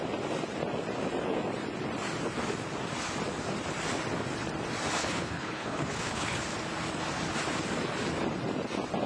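Wind buffeting the microphone over the rush of water along the hull of a boat under way: a loud, steady rushing noise that swells briefly a few times.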